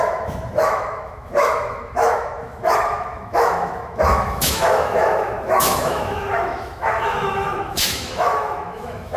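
German Shepherd protection dog barking steadily at an agitating decoy while held on a leash, about one and a half barks a second, with a few sharp cracks among the barks.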